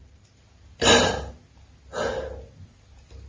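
A man sighing twice, two breathy exhales about a second apart, the first louder and sharper.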